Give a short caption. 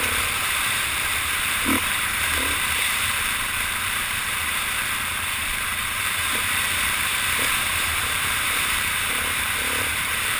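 Dirt bike riding over a rough gravel trail, heard from the rider's helmet camera.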